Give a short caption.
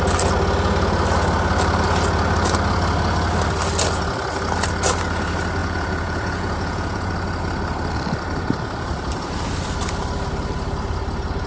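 Jaguar XF's 3.0-litre V6 turbodiesel idling steadily with a low, even hum.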